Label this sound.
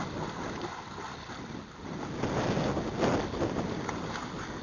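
wind and water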